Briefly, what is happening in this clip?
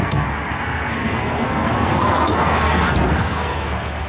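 Handling noise from an Echo PAS split-shaft pole saw being worked on at a pickup's tailgate.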